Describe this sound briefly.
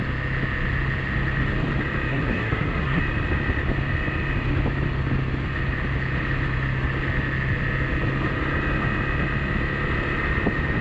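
Honda CRF250 Rally's single-cylinder four-stroke engine running at a steady cruise, with wind on the microphone.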